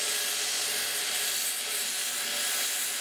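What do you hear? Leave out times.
Electric belt grinder running with a steel hilt fitting pressed against the belt: a steady rasping grind over the motor's hum.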